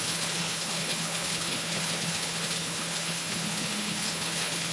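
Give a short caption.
Milling machine spindle turning a miniature carbide ball-nose end mill at 20,000 rpm while it cuts 50 HRC hardened medium-carbon steel at a slow feed: a steady machining whir with a strong hiss and a low hum, unchanging throughout.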